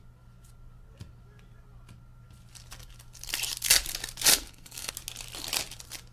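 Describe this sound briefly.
Foil wrapper of a hockey card pack being torn open and crinkled.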